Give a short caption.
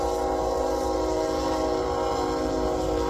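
Freight locomotive air horn sounding a string of long blasts with short breaks, the warning for a road grade crossing, over the rumble of the passing train.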